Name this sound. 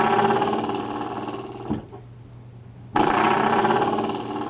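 door stopper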